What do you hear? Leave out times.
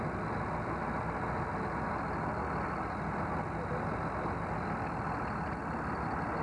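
Engine of an antique green John Deere two-cylinder tractor running steadily at idle while it sits hitched to the pulling sled.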